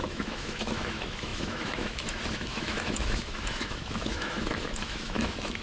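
Mongoose Ledge X1 full-suspension mountain bike rolling over a rocky trail: tyres running over stones, with frequent clicks and rattles from the bike, over a low rumble of wind on the microphone.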